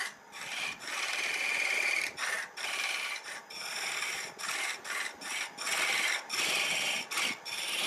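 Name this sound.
wood lathe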